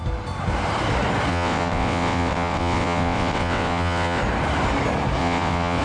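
JR East E353 series limited express electric train passing through the station at speed: a loud rush of wheel and air noise that builds about half a second in, holds steady, and falls away near the end.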